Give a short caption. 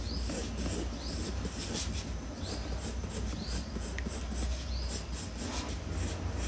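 Coloured pencil scratching on sketchbook paper in many short, irregular strokes, over a low steady hum.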